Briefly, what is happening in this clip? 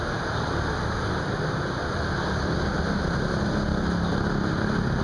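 Street traffic: a steady rush of noise from passing motorbikes and cars.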